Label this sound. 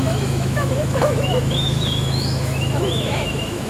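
bird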